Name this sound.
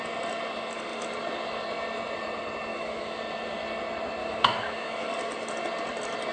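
hand mixer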